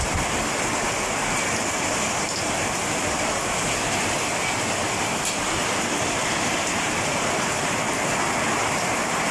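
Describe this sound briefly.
Heavy rain pouring steadily, an even hiss of water falling on streets and rooftops.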